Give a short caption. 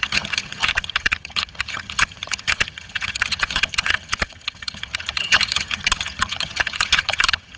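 Rain striking an action camera's housing on a moving motorcycle: a dense, irregular crackle of sharp drop hits, with a low steady rumble underneath.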